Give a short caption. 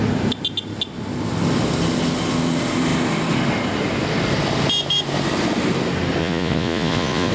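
A convoy of large farm tractors drives past one after another, their diesel engines running loud and steady. Short horn toots sound a few times along the way.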